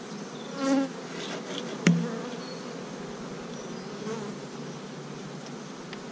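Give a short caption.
Honeybee colony buzzing steadily around the open hive as it is closed up.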